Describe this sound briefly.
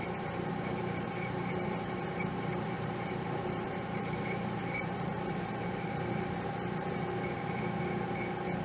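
Metal lathe running with a small boring tool cutting inside the bore of a stainless steel air fitting, a steady machine hum.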